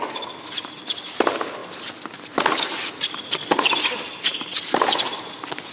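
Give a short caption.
Tennis rally on a hard court.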